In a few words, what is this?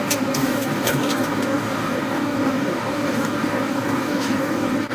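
hum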